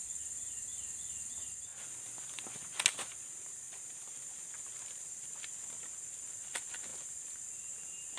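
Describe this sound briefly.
Steady high-pitched insect chorus, with a few sharp knocks and clicks of green bamboo poles and wire being handled and tied into a floor.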